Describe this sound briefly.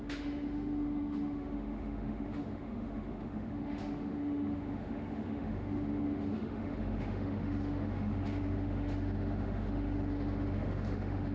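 SNCF X 76500 (AGC) diesel railcar arriving: its diesel engines drone steadily and grow louder as it approaches.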